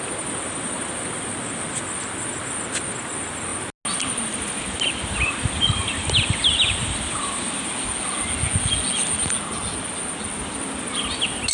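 Insects trilling in a steady, high-pitched buzz, with a few faint bird chirps and light clicks; the sound drops out for a moment about three and a half seconds in.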